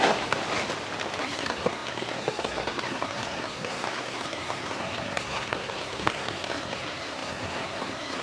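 Steady patter of light rain on forest leaves, with many small scattered ticks of drops.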